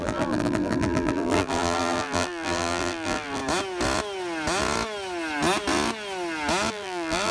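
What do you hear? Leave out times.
Two-stroke chainsaw running at a steady high speed.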